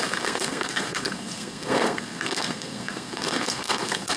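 Clear plastic spice packet crinkling as it is squeezed and worked open: an irregular run of sharp little crackles, thickest and loudest near the end.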